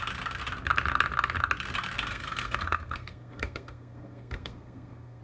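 Fast typing on a ZSA Moonlander split mechanical keyboard with Kailh Box Black switches, the near half unlubed and the far half lubed: a dense run of keystrokes for about three and a half seconds, then a few scattered key presses. A low boom from the desk underneath sounds along with the keystrokes.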